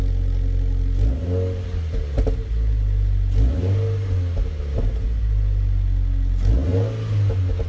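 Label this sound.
car exhaust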